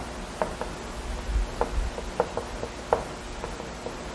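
Chalk writing on a blackboard: a string of light, irregular ticks as each stroke of the stick hits and leaves the board, about two or three a second.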